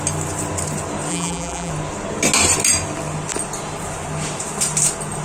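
A few sharp metal clinks of a kitchen utensil against an aluminium pressure cooker: two close together about two seconds in, another a moment later, and lighter taps near the end, over a faint low steady hum.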